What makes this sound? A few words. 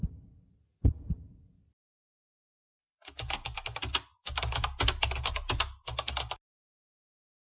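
sound effect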